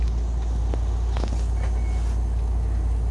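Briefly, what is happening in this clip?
Kotoden Kotohira Line electric train running, heard from inside the car: a steady low rumble with scattered knocks and rattles, growing slightly louder as the train gathers speed away from the station.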